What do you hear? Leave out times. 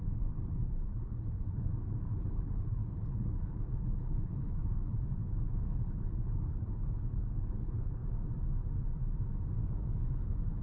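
Steady road and wind noise inside the cabin of a Peugeot e-2008 electric SUV cruising at motorway speed. There is no engine, only the hum of the tyres on the road and the rush of air around the car.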